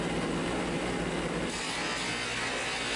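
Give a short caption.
Motor-driven grinding wheel running steadily while the rim of a metal cooker lid is pressed against it and turned, a continuous grinding hum.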